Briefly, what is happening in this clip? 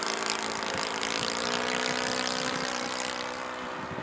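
SC91FS .91 four-stroke glow engine of a model Tucano turning a three-blade propeller in flight, its pitch gliding up and down as the plane passes and manoeuvres.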